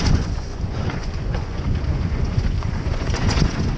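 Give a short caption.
Mountain bike riding fast down a dirt trail. Heavy wind buffets the camera microphone over the rumble of tyres on dirt, with frequent sharp clacks and rattles from the bike over bumps.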